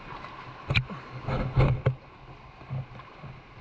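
Small fishing boat on the sea: a steady low rumble, with sharp knocks and splashes about a second in and again around the middle.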